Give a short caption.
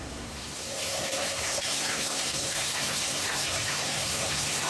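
Flour-coated chicken wings deep-frying in hot oil.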